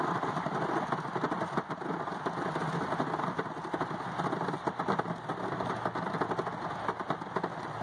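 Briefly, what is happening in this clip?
Gallagher geared electric-fence reel being cranked continuously, a steady mechanical running noise as polybraid winds onto it, with the supply spool rolling around in a plastic bucket below.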